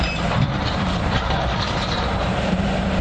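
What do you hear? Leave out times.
Diesel engines of heavy crawler excavators running steadily, with the rapid pounding of a hydraulic breaker hammer on rock at times.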